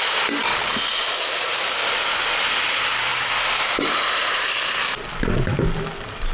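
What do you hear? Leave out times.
Rice-flour batter for soru chakli pitha sizzling loudly as it is poured into a hot aluminium kadai.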